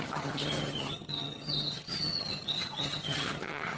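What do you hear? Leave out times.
A block of dry roasted dirt being crumbled by hand, the loose soil pouring and pattering into a basin of water in irregular crumbles and showers.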